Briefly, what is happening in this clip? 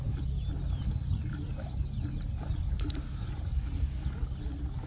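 A cow being hand-milked into a pail, with faint scattered squirts and rustling over a steady low hum.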